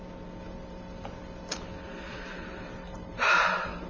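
Steady low electrical hum with faint steady tones, and a short breath taken close to the microphone about three and a half seconds in.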